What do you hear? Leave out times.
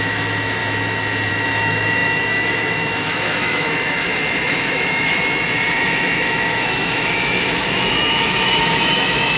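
McDonnell Douglas MD-88's rear-mounted Pratt & Whitney JT8D turbofans heard from inside the cabin: a steady drone under a high whine.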